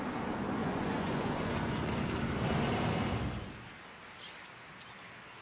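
A steady, even rumble of outdoor noise, like a vehicle passing, that cuts off abruptly about three and a half seconds in. Quieter outdoor ambience with a few faint bird chirps follows.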